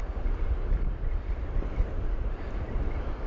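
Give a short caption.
Wind buffeting the microphone in a steady low rumble, over the wash of breaking surf.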